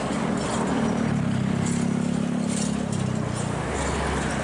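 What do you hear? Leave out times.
Scania R580 V8 diesel tractor unit hauling a heavy articulated dump truck on a lowboy trailer.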